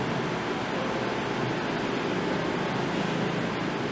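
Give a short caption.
Steady rushing hiss with no clear pitch, like fan or recording noise.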